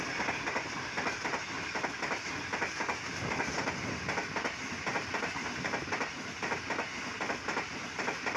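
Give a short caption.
A Pakistan Railways Green Line Express passing at speed with its locomotive horn blowing.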